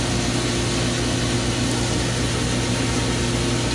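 Steady low machine hum with a few constant tones, unchanging throughout.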